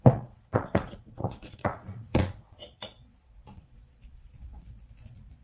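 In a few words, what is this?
taps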